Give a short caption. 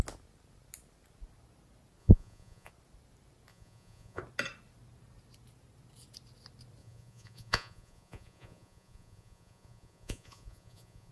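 Scattered sharp clicks and taps of makeup tubes and applicators being handled over glass dishes.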